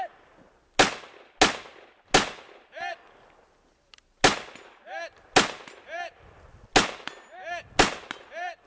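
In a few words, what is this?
rifle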